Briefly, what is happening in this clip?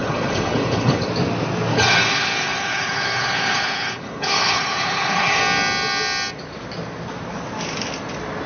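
Track laying machine running on the new rail line, its engine and mechanisms giving a steady mechanical noise with occasional knocks.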